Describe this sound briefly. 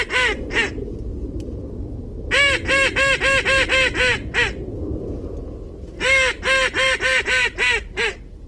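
Hunter's goose call blown to imitate Canada geese.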